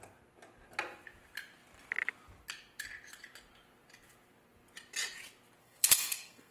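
Metal Allen wrenches (hex keys) clinking and tapping as they are picked through and tried for size, a run of short, irregular clinks. Near the end comes a sharper, louder metallic clink followed by a duller knock.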